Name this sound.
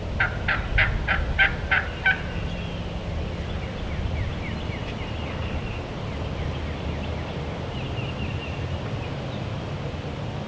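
wild turkey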